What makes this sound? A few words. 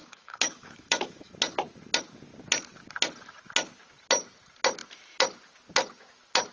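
hammer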